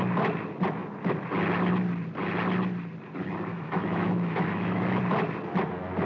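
Single-engine light propeller aircraft, an RAF de Havilland Chipmunk-type trainer, with its engine running in flight. A rough, noisy drone with a low hum is cut by irregular sharp cracks.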